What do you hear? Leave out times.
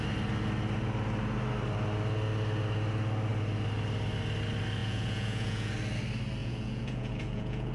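A small petrol engine of lawn-care equipment running steadily.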